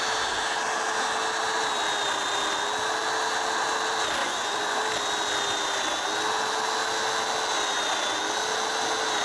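Domino joiner's motor running steadily as its cutter plunges across the grain into oak to cut a mortise, the pitch sagging briefly a few times under load, most sharply about halfway through.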